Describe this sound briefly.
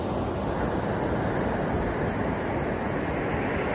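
Ocean surf breaking and washing up a sandy beach, with wind buffeting the microphone.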